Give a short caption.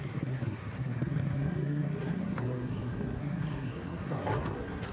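Motorcycle engine running under way, with wind and road noise.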